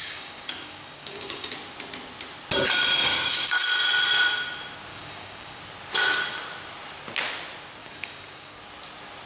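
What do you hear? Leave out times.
Rolling Thunder grip handle and loaded iron weight plates: a few light rattles.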